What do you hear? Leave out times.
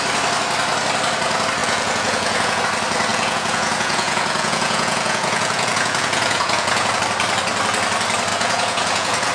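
2016 Harley-Davidson Fat Boy S V-twin with Vance & Hines exhaust pipes and a Screamin' Eagle air cleaner being started.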